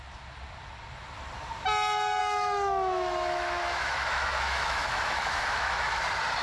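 EU160 electric locomotive's horn sounding about one and a half seconds in: a chord of several tones held for about a second that then drops in pitch as the locomotive goes past. Then the steady rushing and wheel-on-rail noise of the passenger coaches passing close by.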